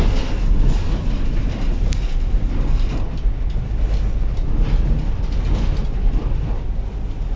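Ride noise inside a MAN DL 09 double-decker city bus on the move, heard from the upper deck: a deep, steady engine and road rumble with scattered rattles and knocks from the bodywork, easing off slightly near the end.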